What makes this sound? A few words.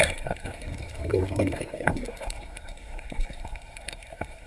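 water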